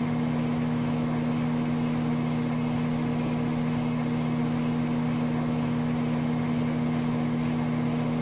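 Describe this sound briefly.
Microwave oven running with a steady, unchanging low hum.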